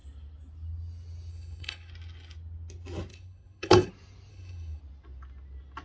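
Small metal objects clinking on a workbench: a few light clicks and one loud metallic clink with a short ring about four seconds in, over a low steady hum.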